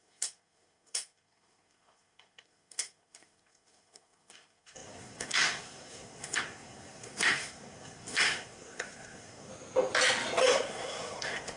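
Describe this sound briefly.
Kitchen knife chopping on a plastic cutting board.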